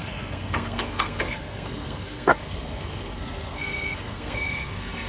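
Wooden press boards knocking against a slotted stainless-steel fruit-press basket as they are fitted into it by hand. A few light knocks come about half a second in, then one sharp knock. Near the end, faint short beeps repeat about once a second.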